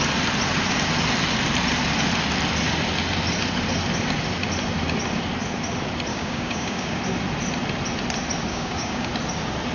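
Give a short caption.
N scale model trains running on the layout track: a steady hissing run noise of small motors and wheels.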